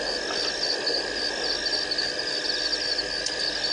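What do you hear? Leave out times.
Night chorus of calling animals at a waterhole.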